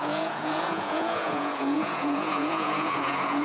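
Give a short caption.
BMW E36 drift car sliding in continuous circles around a cone. The engine is held high in the revs with a steady, slightly wavering note, and the tyres are skidding over the tarmac throughout.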